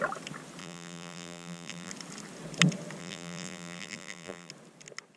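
Muffled underwater sound through a waterproof camera housing: a low hiss of water with scattered sharp clicks and one louder knock about two and a half seconds in, fading out near the end.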